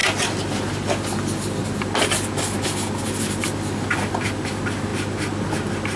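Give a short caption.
A watercolour brush being worked in a paint palette.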